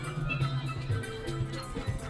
London Borough of Haringey, Greater London, UK - Fragment of Steel Band ant Highgate Wood Open Day
Recorded with Roland CS-10EM into Zoom H4N - Rosie sharing a home made jostaberry pastel with me whilst the steel band plays at Highgate Wood open day